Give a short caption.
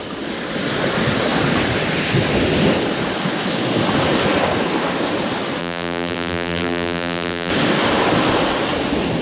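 Sea waves washing onto the shore.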